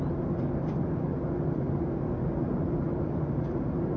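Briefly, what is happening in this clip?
Steady in-flight cabin noise of a Boeing 737 MAX 8, the drone of its CFM LEAP-1B engines and airflow heard from inside the cabin, with a steady low hum running through it.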